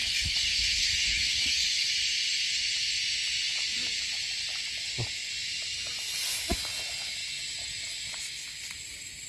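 Steady high-pitched drone of insects in the grass, slowly getting quieter, with a few faint clicks.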